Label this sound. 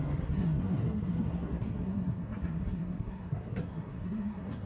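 excavator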